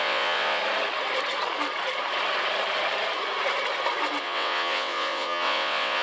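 Dune buggy engine running steadily as the buggy drives across sand, with a dense rush of wind and driving noise.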